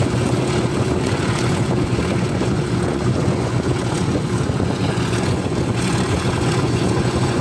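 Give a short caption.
English Electric 12CSVT V12 diesel engine of Class 37 locomotive 37403 running steadily under power while hauling the train, heard from the open window of the coach behind, with a rush of wind and wheel-on-rail noise underneath.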